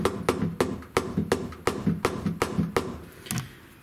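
Hammer tapping a metal bar stock workpiece held in a milling-machine vise, a quick run of light, evenly spaced taps, about three a second, that stop about half a second before the end. The taps seat the bar down flat onto the Teflon strips used in place of parallels.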